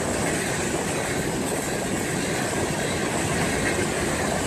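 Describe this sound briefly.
Freight train of autorack and hopper cars rolling past at close range: a steady rumble of steel wheels on rail, clickety-clack over the rail joints, and a steady high-pitched wheel squeal.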